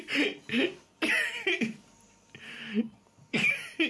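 A man laughing in short bursts with brief pauses between them.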